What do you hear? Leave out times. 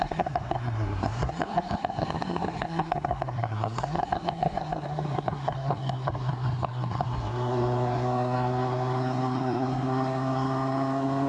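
Ferrari F40's twin-turbo V8 through a Tubi Style exhaust.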